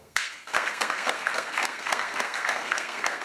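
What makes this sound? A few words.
audience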